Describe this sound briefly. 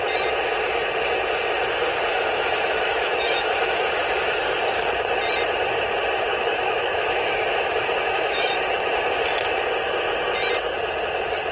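Steady engine-running sound from the 1:16 RC Pershing tank's sound unit, coming thin and bass-less through its small speaker.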